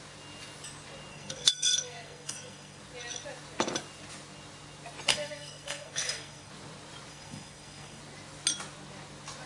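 Metal teaspoon clinking against a porcelain teacup as milk is spooned into the tea and stirred in: a handful of separate light chinks spread through, with a faint steady hum underneath.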